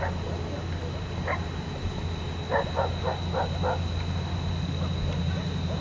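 Distant dog barking faintly: a couple of single barks, then a quick run of five about two and a half seconds in.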